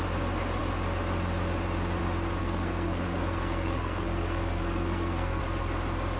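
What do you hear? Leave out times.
2005 Saturn Vue's 3.5-litre V6 idling steadily at about 1,000 rpm.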